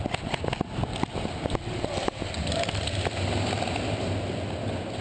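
Running footsteps and knocking gear picked up on a body-worn GoPro as an airsoft player runs, a string of irregular knocks over the first couple of seconds, then a steady rushing noise.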